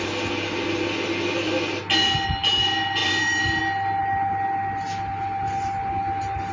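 Temple bell rung during aarti: three ringing strikes about one and a half seconds in, then fainter strokes, over a long steady tone that starts with the first strike and holds to the end. Heard from a television's speaker through a phone's microphone.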